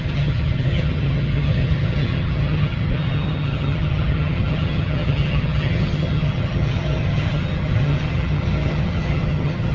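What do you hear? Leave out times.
Freight train rolling through a rail yard, a steady rumble of cars on the track that holds throughout, with heavy wind buffeting the microphone.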